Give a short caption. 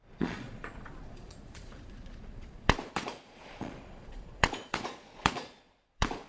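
Revolver shots from two shooters firing in a timed shoot-off.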